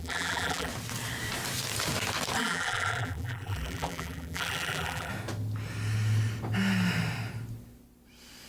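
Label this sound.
breathing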